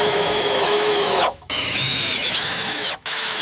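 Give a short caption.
Makita 18V cordless drill-driver driving screws into timber planks in a series of short and longer runs, the motor whine rising in pitch as each run spins up and cutting off between screws. A few sharp knocks come before the first run.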